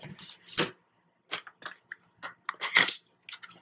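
Cardboard packaging being handled: a string of short scrapes, taps and rustles as an inner white card box is lifted out of a product box, with a louder scrape about three seconds in.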